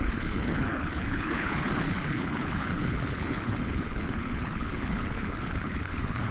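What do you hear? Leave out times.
Battery-powered toy train running on plastic flex track, heard up close from a car it is pulling.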